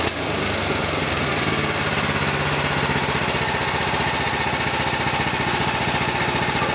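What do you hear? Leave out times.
The gas engine of a Woodland Mills HM130 Max portable bandsaw mill running steadily while the band blade saws through an oak log.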